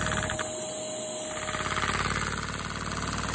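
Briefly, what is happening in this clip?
LEGO vacuum engine running: a steady mechanical drone with a low hum and a high whine.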